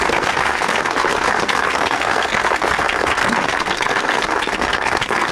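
Applause: a group of people clapping, many hands in a dense, steady clatter.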